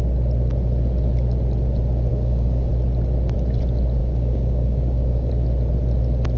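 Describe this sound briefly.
Steady, muffled low rumble with a low hum, the sound of aquarium water picked up by a camera in a waterproof housing submerged in the tank, with a few faint clicks.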